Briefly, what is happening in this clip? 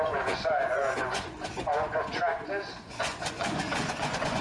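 Steam traction engine working hard under a heavy pulling load, its exhaust beating in a string of sharp chuffs, with people talking nearby.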